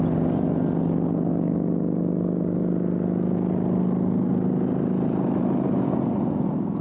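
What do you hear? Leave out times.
Yamaha FZ-07 motorcycle's parallel-twin engine running steadily under way, with wind rush.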